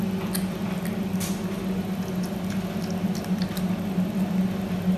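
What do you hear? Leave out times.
Cat chewing kibble from a stainless steel bowl: faint, irregular small clicks and crunches over a steady low hum.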